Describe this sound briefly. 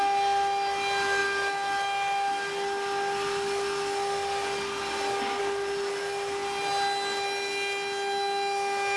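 CNC wood router running: a steady high-pitched whine with several overtones, over a rushing machine noise, unchanging throughout.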